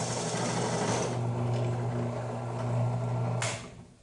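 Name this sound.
drill press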